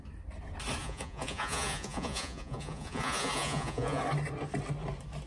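A cardboard delivery box being torn open along its tear strip and its flaps pulled apart, then a plastic-wrapped box is handled: a series of irregular tearing, rustling and crinkling bursts.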